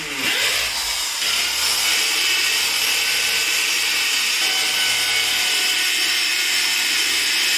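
Corded electric drill running at steady speed as it bores into a wall, a continuous high whine that starts about half a second in.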